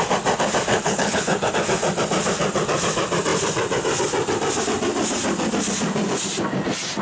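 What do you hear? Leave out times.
BR Standard Class 4MT 2-6-4 tank locomotive No. 80072 working a train.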